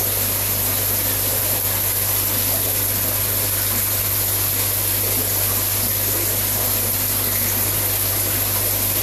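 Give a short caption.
Aquarium water pump running with a steady low hum under the hiss and bubbling of the tank's aeration.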